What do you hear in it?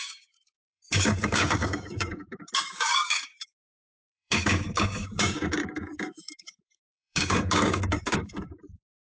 Sound effects > Objects / House appliances
porcelain-plates-stacking
Plates clicking as they’re stacked. Recorded with Zoom H6 and SGH-6 Shotgun mic capsule.
kitchen, plate, porcelain, sliding